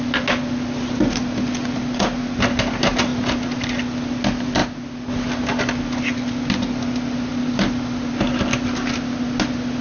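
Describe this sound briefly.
Irregular sharp plastic clicks and clacks of Lego Technic parts being handled and set down, over a steady low hum.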